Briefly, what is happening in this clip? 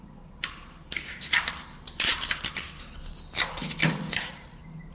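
Folded origami paper rustling and flicking in short, irregular bursts as its corner flaps are flipped over by hand.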